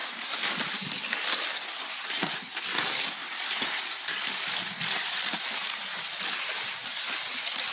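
Cross-country skis sliding over crusty snow in a steady stride, a continuous gritty swishing with small crackles.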